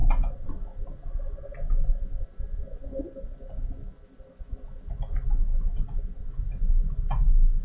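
Computer keyboard keys being pressed: irregular short clicks in small clusters as text is typed into a text editor.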